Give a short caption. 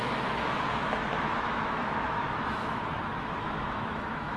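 City road traffic.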